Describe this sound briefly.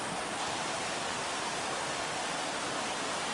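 Artificial torrential downpour from the nozzles of a large rainfall-simulation facility, a dense steady hiss of heavy rain falling on grass, so loud that a conversation with the person next to you is impossible.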